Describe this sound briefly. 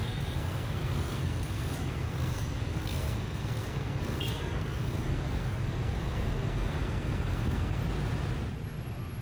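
Dense city road traffic heard from the open top deck of a moving double-decker bus.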